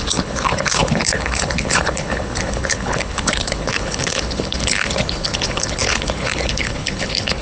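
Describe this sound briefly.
A poodle biting and chewing a crisp dried-fish treat (salt-free dried big-eyed herring).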